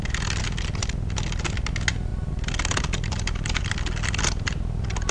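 Rapid keyboard-typing clicks in bursts, pausing briefly about two and four and a half seconds in, over a steady low hum.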